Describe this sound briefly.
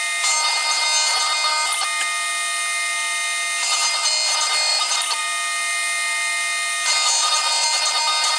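6090 CNC router's spindle whining steadily as a fine engraving bit cuts lettering into the rim of a metal coin medal.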